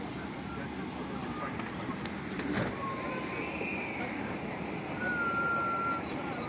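Airliner cabin noise: a steady low rush with passenger chatter, and one sharp knock about two and a half seconds in.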